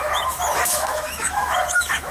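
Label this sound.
dog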